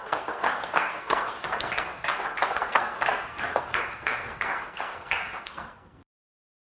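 A small audience applauding, the claps thinning out and then cut off abruptly to silence about five and a half seconds in.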